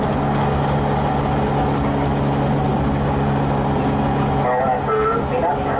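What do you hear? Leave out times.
Interior running sound of a 115 series electric train's motor car at speed: a steady hum from the traction motors and gears, whose pitch shifts a little, over the rumble of wheels on rail.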